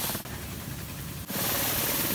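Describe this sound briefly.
High-pressure water jets from a wheeled underchassis wash attachment spraying up against a car's underbody: a steady loud hiss and rattle, with a motor running underneath.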